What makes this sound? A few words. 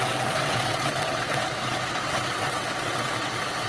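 food processor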